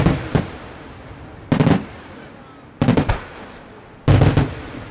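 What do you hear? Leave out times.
Aerial firework shells bursting.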